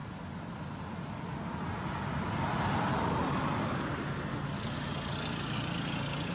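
Steady background traffic noise from passing road vehicles, swelling a little about two and a half seconds in.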